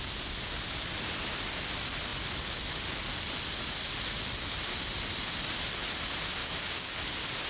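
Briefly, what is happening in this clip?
Plasma cutter cutting steel plate: a loud, steady hiss of the arc and compressed air.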